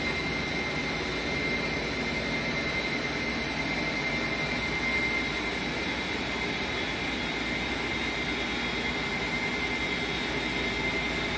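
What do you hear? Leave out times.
Plastic-recycling extruder line with its screen changer running, discharging molten plastic: a steady machine drone with a constant whine over a low hum.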